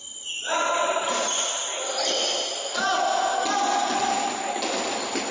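Basketball players calling out to each other while a basketball bounces on the court floor, with the echo of a large hall. The voices start about half a second in, over a steady high hiss.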